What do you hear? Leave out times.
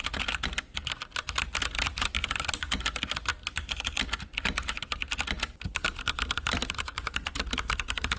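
Continuous fast typing on 60% mechanical keyboards, a dense run of key clacks.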